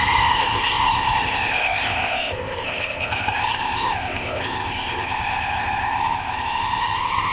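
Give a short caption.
Whine of a radio-controlled crawler's electric motor and gears, the pitch slowly rising and falling with the throttle.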